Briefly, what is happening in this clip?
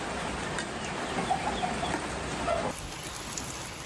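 Breaded mango pies deep-frying in hot oil in a wok, a steady sizzle.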